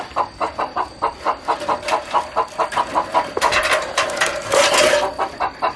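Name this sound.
animal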